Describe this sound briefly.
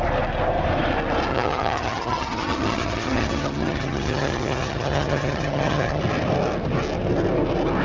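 Fighter jet's engine noise as it takes off low along the runway and climbs away.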